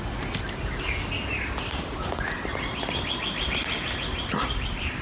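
Footsteps through forest undergrowth, with scattered sharp twig-like clicks and one loud snap about two-thirds of the way through. A bird gives a rapid trill of quick high notes lasting about a second and a half.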